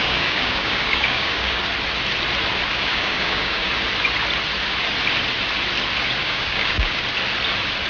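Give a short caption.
Steady rain falling, an even hiss of many drops.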